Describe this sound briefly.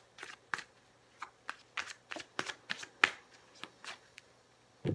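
A deck of large tarot-style cards shuffled by hand, the cards clicking and slapping together in irregular runs.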